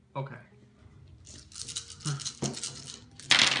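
A handful of game dice shaken in cupped hands, rattling, then thrown onto a wooden table where they clatter and scatter in a loud burst near the end.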